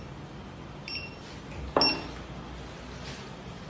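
RT234 OCR document reader beeping three times, short high beeps about a second apart, each marking a read of the ID card's machine-readable zone. A soft thud comes with the third beep.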